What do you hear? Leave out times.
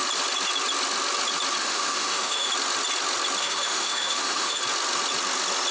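2004 Honda Accord 3.0 V6 engine running, with a steady, rapid ticking over it from the engine bay. This abnormal noise was traced to a failing water pump.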